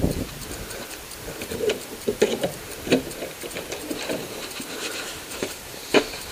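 A few faint clicks and knocks of a metal door latch being worked as a plywood shed door is opened.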